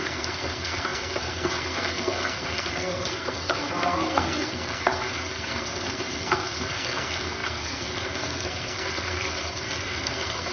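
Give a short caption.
Panko-breaded pork strips frying in shallow oil in a small pan: a steady sizzle with scattered crackles.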